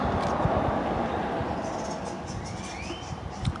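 Wind buffeting the microphone outdoors: a steady, rushing rumble that slowly fades, with a faint rising whine about three seconds in.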